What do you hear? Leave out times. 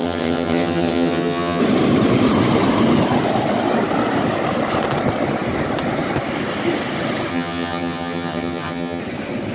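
Ocean waves breaking and washing up on a beach, a steady rush that swells and eases.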